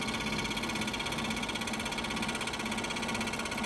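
Scroll saw running, its reciprocating blade cutting a straight line through a thin sheet workpiece: a steady, fast, even chatter.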